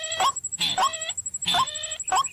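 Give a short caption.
Bird-lure recording of white-breasted waterhen (ruak-ruak) and sintar ladang rail calls.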